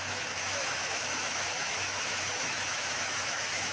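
Steady rushing and splashing of a large fountain's water jets falling into its basin.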